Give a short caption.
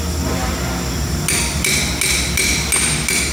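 Ball-peen hammer striking a hand-held steel tool against the steel wheel hub of an M923A2 5-ton truck, each blow ringing metallically.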